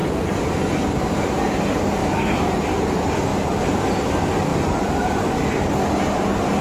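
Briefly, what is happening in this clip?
Industrial garment washing and dyeing machine running, its large stainless-steel drum and electric motor making a steady, even mechanical rumble.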